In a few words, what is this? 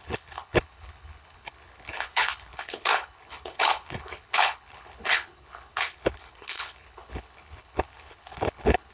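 slime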